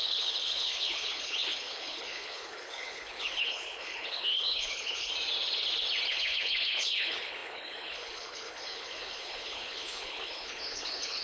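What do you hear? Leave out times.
Songbirds chirping and singing.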